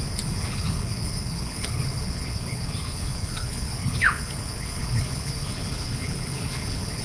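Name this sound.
bird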